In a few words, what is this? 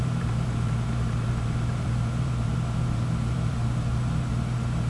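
hum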